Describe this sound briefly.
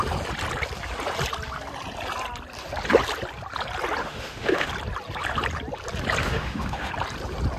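Wind buffeting the microphone in gusts, with a walker's footsteps at an even pace.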